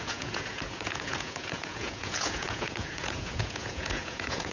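Light rain: scattered, irregular sharp taps of raindrops landing close to the microphone over a faint hiss.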